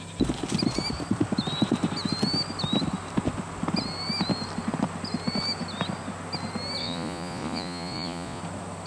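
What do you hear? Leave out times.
Horses galloping over pasture ground.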